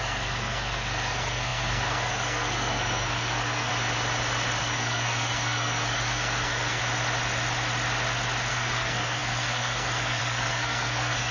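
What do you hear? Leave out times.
A 3.4 m radio-controlled EC135 model helicopter running and flying, heard from a camera mounted on its fuselage. It makes a steady, loud drone with a thin high whine over it.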